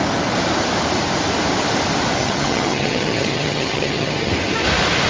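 Fast river water rushing over rapids: a steady, even rush of white water.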